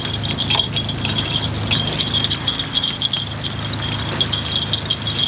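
Rapid metallic clicking and scraping of takoyaki picks against a takoyaki pan as the balls are turned, a dense, continuous ticking.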